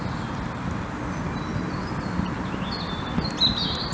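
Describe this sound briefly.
A songbird singing a string of short, varied high warbling phrases over a steady low background noise.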